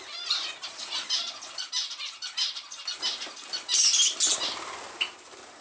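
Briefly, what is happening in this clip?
Small aviary finches (zebra finches and Java sparrows) flapping their wings in quick, uneven bursts as they flutter up, land and take off, with short bird calls in between.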